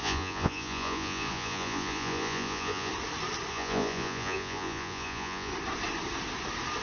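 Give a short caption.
A bull-driven Persian wheel turning fast over a well: a steady hiss with the clatter of its gearing and a few sharp knocks.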